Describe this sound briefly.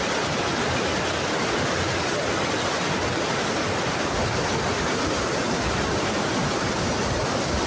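Steady rush of river water running in rapids over boulders.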